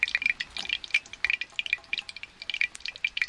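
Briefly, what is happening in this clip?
Mustard oil heating in a kadai over a wood fire, crackling with rapid, irregular pops.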